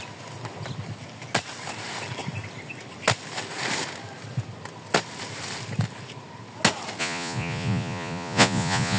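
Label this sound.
hole punch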